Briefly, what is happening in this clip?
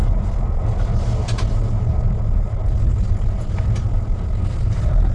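Cabin running noise of a Kintetsu 80000 series Hinotori limited express train travelling at speed: a steady low rumble.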